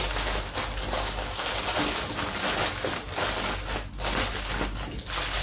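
Clear plastic bags crinkling continuously and irregularly as hands handle and unpack a bundle of small bags of diamond painting drills.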